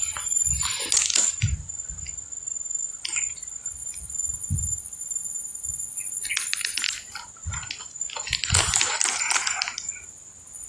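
Fishing reel clicking as a lure is cast and wound in: two sharp clicks about a second in, then two runs of rapid clicks in the second half.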